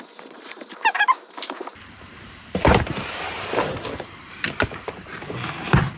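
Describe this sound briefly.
Upright vacuum cleaner running steadily.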